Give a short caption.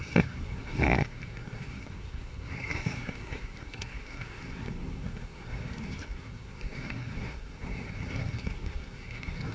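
Paddle strokes of a Selway Fisher Wren canoe.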